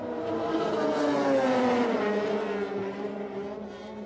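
A MotoGP racing motorcycle passes at speed on the track. Its engine note grows louder and rises to a peak in the middle, then drops in pitch and fades as it goes by.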